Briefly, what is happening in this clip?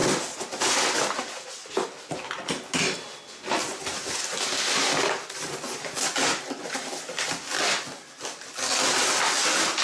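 Corrugated cardboard box being torn open by hand: repeated ripping and tearing bursts, two of them longer rips, amid rustling and scattered knocks.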